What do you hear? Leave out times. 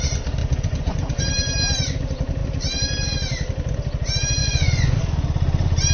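Motorcycle engine running slowly with a steady low rumble.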